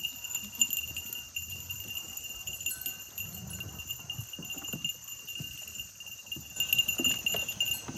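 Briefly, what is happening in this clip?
Goats bleating now and then, several louder calls spread through the stretch, over a steady high-pitched tone in the background.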